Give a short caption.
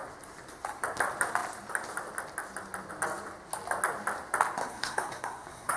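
Table tennis ball clicking off rackets and bouncing on the table in quick series of sharp ticks during rallies, with short pauses between points.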